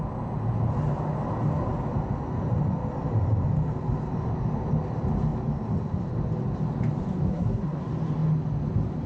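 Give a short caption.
Hong Kong Light Rail Phase I car heard from inside the cabin while running: a steady hum of motors and wheels on the rails as it pulls into a stop.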